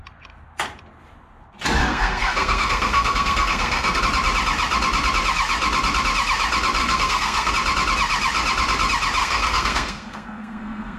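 Gasser drag car's V8 cranking on its starter, after a sharp click about half a second in. It turns over for about eight seconds at an even pace without slowing down, then cuts off suddenly. The battery cable is bolted straight to the bumper, bypassing a defective battery cutoff switch that had made it crank slowly, as if the battery were dead.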